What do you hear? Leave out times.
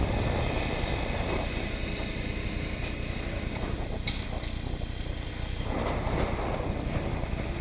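Steady low rumble of a fire truck's engine running during aerial-ladder operations.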